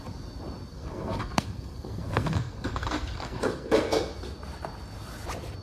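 A laptop being lifted off a wooden table and slid into a fabric sleeve: scattered light clicks and knocks with cloth rustling.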